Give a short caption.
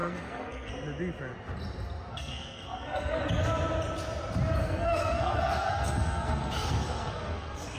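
Live basketball game sounds in a gym: a basketball bouncing on the hardwood floor in repeated short knocks, with players' voices calling out on the court.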